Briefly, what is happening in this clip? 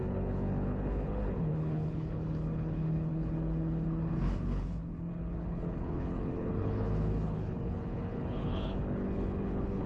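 Hyundai Elantra N track car's 2.0-litre turbocharged four-cylinder engine pulling hard on track, heard from inside the cabin.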